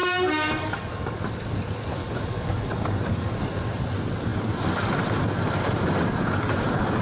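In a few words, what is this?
miniature train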